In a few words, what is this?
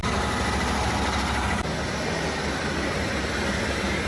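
vehicle engine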